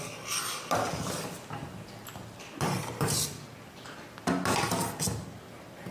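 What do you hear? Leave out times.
A steel ladle stirring and scooping milk in a stainless-steel pot, scraping and clinking against the metal a few times at irregular moments. The milk is being stirred constantly as it boils down so that it does not catch on the bottom.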